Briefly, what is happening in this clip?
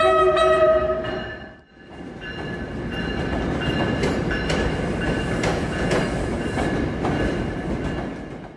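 Train at a station with a steady hum and whine.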